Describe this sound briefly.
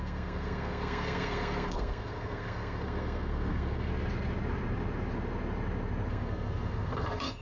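A 20-ton tow truck's engine runs steadily while the rear wheel-lift hydraulic controls are worked.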